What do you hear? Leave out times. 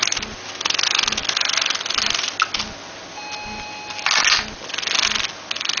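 Java sparrow bathing in a shallow plastic dish of water: short bouts of splashing and wing-flicking, with single sharp ticks and taps between them.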